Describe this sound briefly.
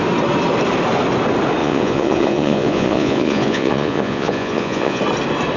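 Reading & Northern passenger cars rolling past close by, their steel wheels running loud and steady on the rails.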